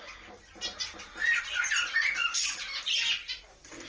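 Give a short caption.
Small aviary parrots chattering and squawking, many short chirping calls overlapping.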